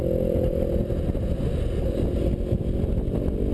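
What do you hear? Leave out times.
BMW 650GS motorcycle engine under way on a winding road, its pitch rising and falling again and again as the bike accelerates out of bends and eases off into them. Steady wind rush on the bike-mounted camera runs under it.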